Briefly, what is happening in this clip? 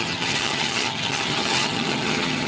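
Drill press running at 1500 RPM, its bit boring a 7/8-inch-deep bolt hole into a hardwood handle, with the cutting noise coming and going over the steady motor hum.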